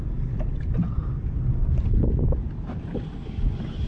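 Wind buffeting the microphone, with water slapping against the hull of a small open skiff and a few light knocks.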